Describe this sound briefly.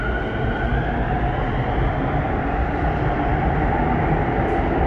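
Electric commuter train pulling out of an underground station: its motor whine rises slowly in pitch as it accelerates, and the running noise grows steadily louder.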